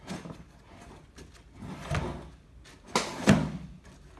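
Lawn mower blade and engine crankshaft being pushed round by a gloved hand, turning freely with a few short swishing and rubbing sounds, the loudest a little past halfway. The blade never stops or bounces back: the engine has zero compression.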